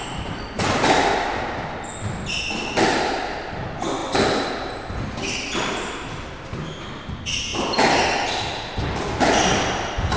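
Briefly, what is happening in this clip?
A squash rally.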